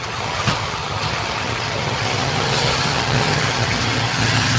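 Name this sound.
vehicle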